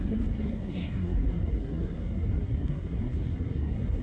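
Steady low rumble of room noise in a hall picked up through the podium microphones, with a faint short sound about a second in.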